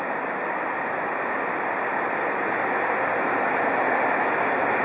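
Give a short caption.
Electric-hauled intermodal freight train passing: a steady rolling rumble of wagon wheels on the rails.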